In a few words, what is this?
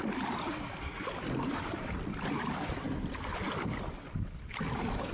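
kayak paddle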